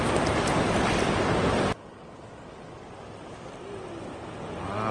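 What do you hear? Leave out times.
Rushing river rapids with faint voices over them.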